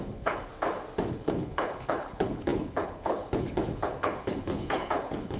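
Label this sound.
temple drum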